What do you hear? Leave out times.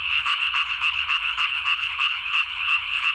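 Dense night chorus of Japanese tree frogs calling, a continuous fast pulsing rattle of many overlapping calls.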